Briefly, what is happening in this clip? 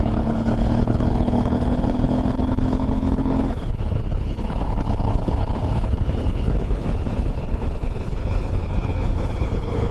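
Motorcycle engine running under way with wind and road noise, its note shifting up and down several times as the speed changes.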